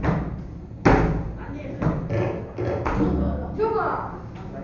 Via S. Serafino da Montegranaro, Ascoli Piceno AP, Italia - Indiana Tones -CECI 3A
Soundscape Project, Indiana Tones, Rhythm by short clips from field recordings. Edirol R-09HR